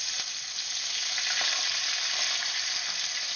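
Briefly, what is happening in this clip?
Chopped onion, curry leaves and ginger frying in hot coconut oil with mustard seeds: a steady sizzle, stirred in the pan.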